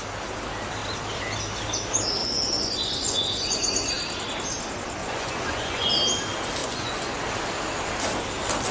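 Forest ambience: a steady background hiss with birds chirping now and then, and a few short crackles near the end, like twigs and dry leaves underfoot.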